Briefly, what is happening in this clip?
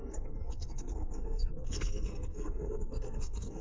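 Inside a moving coach bus.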